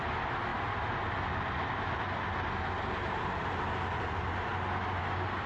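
Steady road traffic noise from a multi-lane road: a continuous wash of tyre and engine sound with a low hum underneath.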